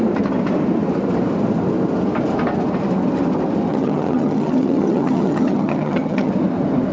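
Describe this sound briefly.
Home-built wood-fired Shay steam locomotive on 12-inch gauge track, running steadily with a continuous rumble and scattered clicks of its wheels on the rails, heard from aboard.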